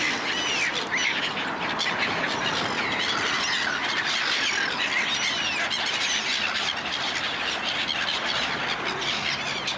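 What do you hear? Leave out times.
A flock of gulls calling non-stop, many harsh squawks and short rising-and-falling cries overlapping, as they crowd in to snatch bread being fed by hand.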